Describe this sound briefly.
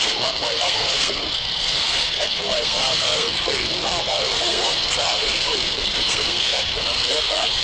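Brisbane ATIS (automatic terminal information service) broadcast on 125.5 MHz coming from a handheld scanner's small speaker: a voice reading the airport information, indistinct under steady radio hiss.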